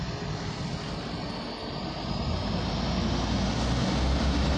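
Road traffic passing, then the heavy diesel engine of a Mack concrete mixer truck rumbling louder as it draws up close, steady and strong over the last second or so.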